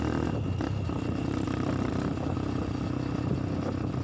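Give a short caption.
Bus engine running under way, with road and wind noise through an open doorway.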